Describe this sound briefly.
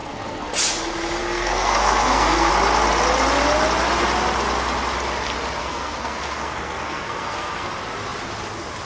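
A large road vehicle.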